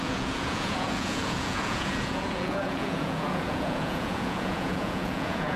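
Steady background roar of a busy coffee-shop food court, with faint chatter from other diners.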